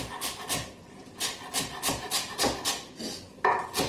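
Chef's knife chopping fresh coriander on a wooden cutting board: quick knife strikes on the wood, about six a second, in runs broken by two short pauses, with a sharper knock near the end.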